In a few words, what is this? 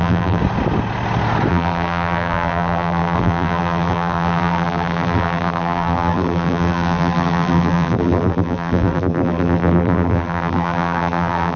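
truck engine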